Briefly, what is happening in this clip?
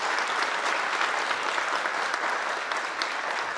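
Audience applauding.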